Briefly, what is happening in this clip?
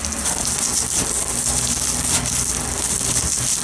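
Shiny tape yarn rustling and crinkling steadily with many small crackles and clicks as a metal crochet hook works single crochet stitches through it and the stiff crocheted fabric is handled.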